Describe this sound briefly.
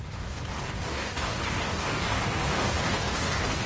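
Snow avalanche coming down a mountainside.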